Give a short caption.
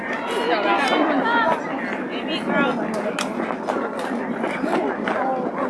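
Chatter of many voices at once, girls and adults talking over each other across an open ball field, with no single voice standing out and a few sharp clicks mixed in.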